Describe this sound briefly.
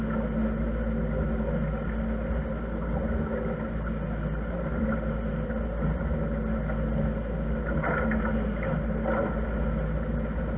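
Motor cruiser's engine running steadily while the boat is underway: a constant hum and low rumble.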